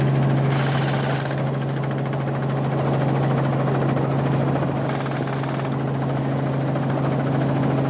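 Helicopter cabin noise in flight: the rotor and engine make a steady, loud drone with a strong low hum, under a rushing hiss that swells and fades a few times.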